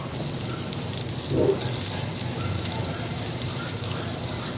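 Butter melting and sizzling in a hot nonstick wok: a steady hiss with scattered small crackles.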